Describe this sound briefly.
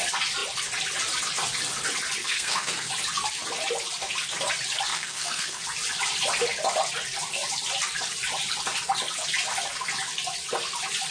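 Sacred spring water running steadily over rock in a thin sheet: a continuous splashing rush with frequent small splashes and plinks through it.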